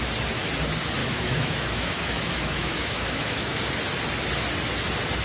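Steady hiss of heavy rain falling, even and unbroken.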